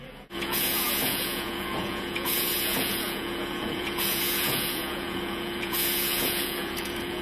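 German class 50 steam locomotive (BR 50 3673) venting steam from its running gear, a loud hiss that swells and eases about every one and a half seconds, with a steady tone beneath.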